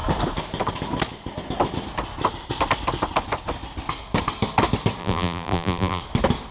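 Paintball markers firing rapid, irregular shots, several a second, over a low rumble.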